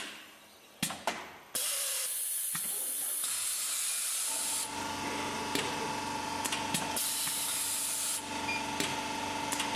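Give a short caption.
LAM 50CA automatic thermal laminator running. A few clicks come first.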